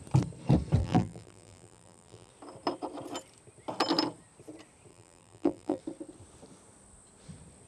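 A metal-framed folding boat seat knocks down onto its pedestal post in a quick run of knocks, then clanks and rattles a few times as its hinged back is unfolded.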